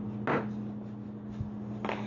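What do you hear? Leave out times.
Steady low hum.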